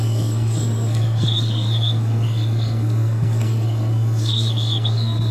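Soft, wavering, high-pitched bird chirps, twice (about a second in, and again from about four and a half seconds), over a steady low hum.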